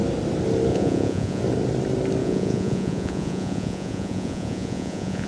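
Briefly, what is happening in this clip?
A car passing by.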